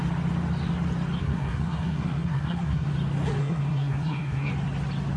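Air Tractor AT-501 agricultural plane's Pratt & Whitney R-1340 radial engine and propeller droning steadily, slowly fading as the plane flies away. A few faint high chirps sound over it.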